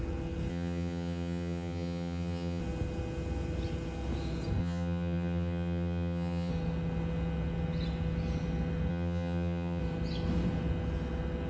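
BYD electric garbage truck standing with its electric drive and hydraulic system running: a steady electric hum made of several held tones, with no engine note.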